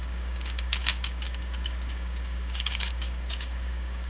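Computer keyboard keystrokes: a few scattered key presses in small clusters, over a low steady hum.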